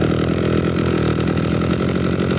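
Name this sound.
brush cutter engine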